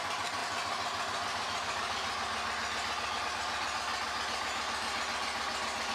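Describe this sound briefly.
A few light clicks.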